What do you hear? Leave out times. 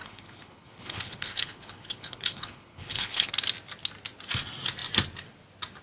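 Plastic LEGO bricks being handled: irregular small clicks and taps as fingers work over the model's plates and hinged roof hatch and turn the model over.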